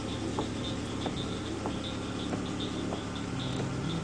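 Steady rushing noise of rain and running floodwater, with a vehicle engine running low underneath and scattered small ticks.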